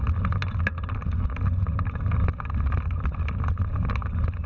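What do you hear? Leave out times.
Mountain bike riding over cobbles and a rocky dirt road, heard from a camera on the handlebars: a steady low rumble of wind and road vibration with frequent short clicks and rattles from the bike and its tyres on loose stones.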